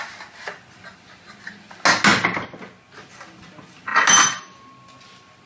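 Sheet-steel trunking and a wooden block being handled and set down on a workbench: knocks and clatter, two heavier knocks about one and a half seconds in, and a sharp metallic clang about three and a half seconds in that rings briefly.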